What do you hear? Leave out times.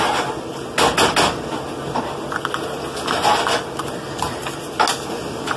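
Scattered small clicks, taps and light rustles of hands handling craft pieces on a tabletop.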